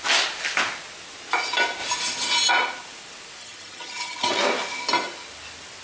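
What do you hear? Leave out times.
Metal try square clinking and scraping against a freshly planed maple block as it is fitted to the faces: a series of light metallic clinks with a short ring, in two bunches.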